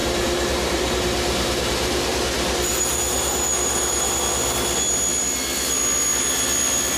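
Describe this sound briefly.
Table saw running with its dust collection drawing air, a steady loud machine noise, while 3/4-inch maple veneer plywood panels are ripped to size.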